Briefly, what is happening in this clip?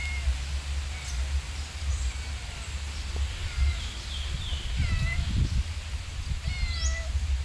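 Kitten mewing again and again: many short, high, thin mews with a bending pitch, over a steady low rumble.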